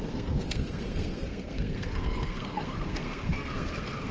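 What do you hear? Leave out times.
Steady outdoor wash of wind and water noise.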